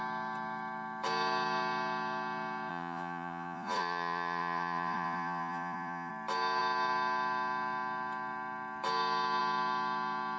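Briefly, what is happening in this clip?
Smiths Enfield Bakelite 'York' striking mantel clock striking twelve on its gong.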